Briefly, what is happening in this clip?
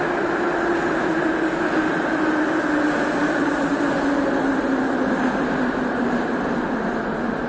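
Metro train running into the station with a loud rumble, its motor whine falling steadily in pitch as it brakes.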